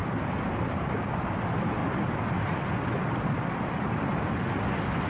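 Continuous low rumble of a volcanic fissure eruption, the lava fountaining in the cone giving a steady, gusty roar heavy in the low end.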